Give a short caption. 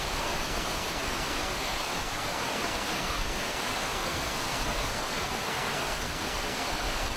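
Waterfall: water pouring down and splashing onto rocks in a steady, unbroken rush.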